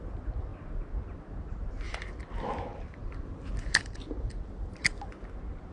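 Two sharp clicks, about three and a half and four and a half seconds in, with soft rustling just before them, over a low rumble of wind on the microphone.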